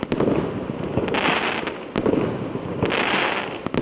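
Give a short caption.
A 96-shot, 1.2-inch fireworks cake (P7052 'Tsar-Kolokol') firing in quick succession: a steady stream of launch thumps and aerial bursts.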